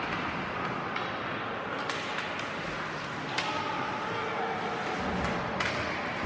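Ice hockey play in an indoor rink: a steady wash of skates, sticks and arena noise, broken by four sharp knocks of sticks and puck, the loudest right at the start.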